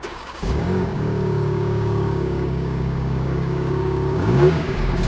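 BMW M4 Competition's twin-turbo straight-six engine running with the roof down. It comes in suddenly about a second in, holds a steady drone, then revs briefly up and back down near the end.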